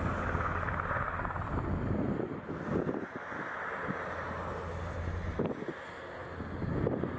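Twin-turbine NH90 helicopter running on the ground with its rotor turning: a steady turbine and rotor noise with a low hum. Gusty wind buffets the microphone throughout, in uneven surges.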